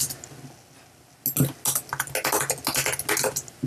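Typing on a computer keyboard: a few key clicks, a pause of about a second, then a quick run of keystrokes.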